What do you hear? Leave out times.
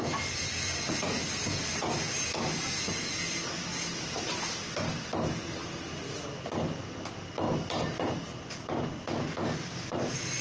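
Butcher's cleaver chopping goat meat on a thick wooden chopping block.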